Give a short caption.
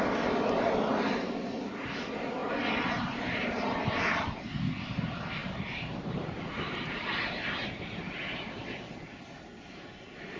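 Four model gas-turbine jet engines of a large RC Avro Vulcan running in flight.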